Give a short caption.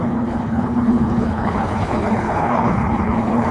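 Jet engines of an Airbus A320-232, its IAE V2500 turbofans, running steadily as the airliner sits on the runway before takeoff.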